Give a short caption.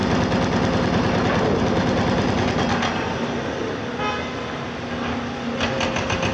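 Heavy demolition excavators running.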